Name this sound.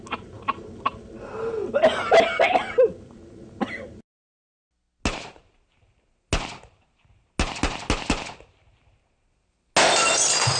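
crash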